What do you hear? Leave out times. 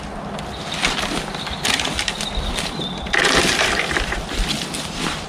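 Dry twigs and brush crackling and snapping underfoot and in hand, in scattered small cracks.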